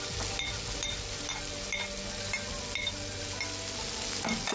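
Shiitake mushrooms, tofu, carrot and Chinese kale stalk sizzling in hot oil in a stainless steel frying pan, with sharp crackling pops about every half second. A few louder knocks come near the end.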